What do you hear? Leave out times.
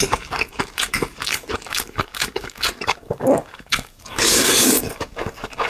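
Close-miked eating: wet chewing and lip smacking of a mouthful of saucy meat and rice.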